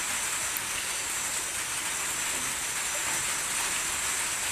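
A steady hiss of background noise at an even level, with no distinct sounds standing out.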